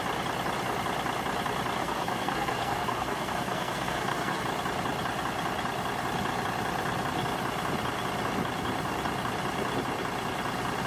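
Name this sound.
diesel engine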